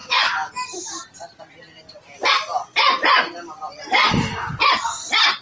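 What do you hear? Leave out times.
A dog barking repeatedly in short, sharp barks, about ten of them.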